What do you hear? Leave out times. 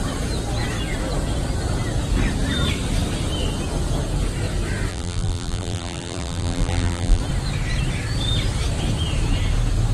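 Outdoor ambience of scattered bird calls: short chirps and a few whistles that glide in pitch, spread irregularly throughout. Underneath are a steady low rumble and a faint steady high tone.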